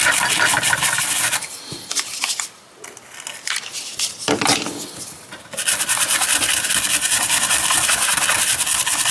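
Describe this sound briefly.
Stiff bristle brush scrubbing the solder side of a circuit board in quick back-and-forth strokes, cleaning flux residue off freshly reflowed solder joints.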